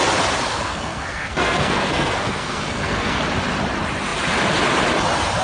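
Small waves breaking and washing up onto a sandy beach, the surf swelling loudest near the start and again about four and a half seconds in.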